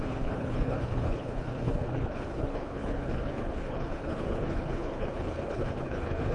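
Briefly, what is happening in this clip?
The parallel-twin engine of a Kawasaki Versys 650 idles.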